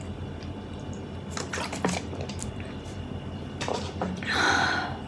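Drinking from a plastic water bottle: a few faint clicks and gulps, then a short hiss near the end.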